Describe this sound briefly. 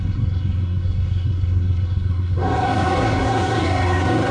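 CSX diesel locomotive hauling a loaded coal train, its engines a steady low rumble as it approaches. Its air horn sounds several notes at once.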